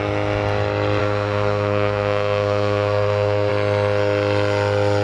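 A paramotor's engine and caged propeller running steadily in flight, a constant droning note.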